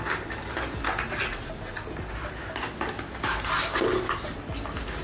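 Product packaging being handled and opened: scattered light taps, clicks and rustles, busiest about three to three and a half seconds in.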